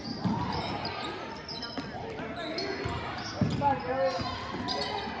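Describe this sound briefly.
Basketball dribbled on a hardwood gym floor, with sneakers squeaking and indistinct voices of players and spectators, echoing in a large gym.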